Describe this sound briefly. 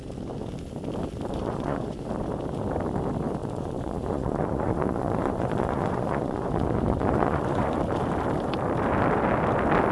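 Wind buffeting the microphone of a camera on a moving mountain bike, growing louder as the bike picks up speed, with the bike rattling and knocking over the rough track.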